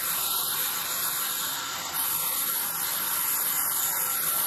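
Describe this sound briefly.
Vertical band saw ripping a log into planks: a steady, hissing cut of the blade through the wood.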